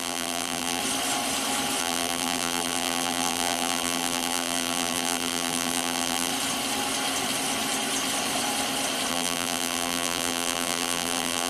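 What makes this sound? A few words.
bandsaw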